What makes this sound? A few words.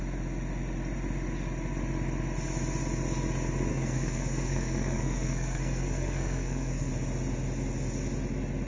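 car engine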